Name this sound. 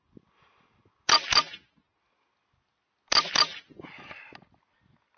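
rifle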